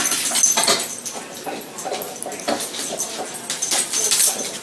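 Two dogs play-fighting, with short whimpering noises and scuffling, and scattered clicks from their feet on a wooden floor.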